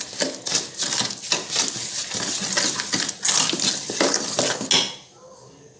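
A spoon scraping and clinking against a bowl in a quick, irregular run of knocks and scrapes, stirring country sugar into mashed banana. The run stops about five seconds in.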